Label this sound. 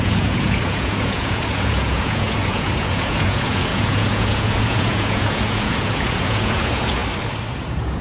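water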